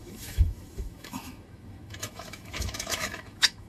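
A camera battery being taken out of its packaging by hand: a low thump, scratchy rustling and scraping, and a sharp click near the end.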